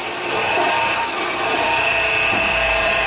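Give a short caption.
HBS-250B electric meat-and-bone band saw running with a steady whine as its blade cuts through large beef humerus marrow bones.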